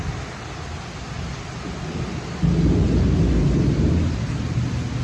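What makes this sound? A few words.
thunderstorm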